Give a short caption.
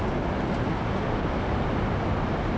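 Heavy rain pouring down steadily, a dense even hiss with no breaks.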